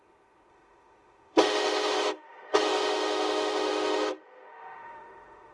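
Nathan Airchime air-powered train horn sounding its chord in two blasts: a short one, then about half a second later a longer one of about a second and a half, each starting abruptly. The sound trails off faintly after the second blast.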